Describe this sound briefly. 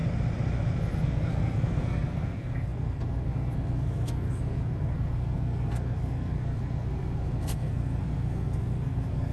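Semi truck's diesel engine running at a low idle as the truck creeps forward, a steady low rumble heard from inside the cab.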